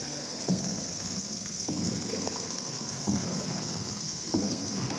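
Water splashing around a small boat on an underground river, several soft splashes a second or so apart, over a steady high hiss.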